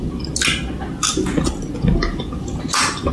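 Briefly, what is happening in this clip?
Close-up mouth sounds of chewing soft gari, beans and fried plantain, with a few sharp clicks of a metal fork against a ceramic plate.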